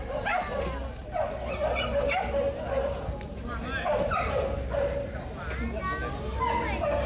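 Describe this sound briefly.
Dogs barking and yipping in short repeated calls, with brief pauses between them.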